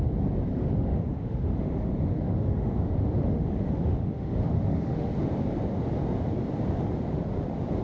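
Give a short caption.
Wind noise from rushing airflow over the camera microphone of a paraglider in flight: a loud, steady rush with no breaks.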